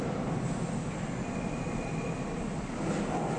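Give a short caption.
Tokyu Meguro Line electric commuter train moving along the station platform, with a steady rumble of wheels on rail and running gear.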